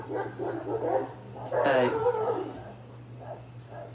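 Dogs barking in a run of calls that dies down about two and a half seconds in, over a steady low hum; the dogs are worked up over the household cats.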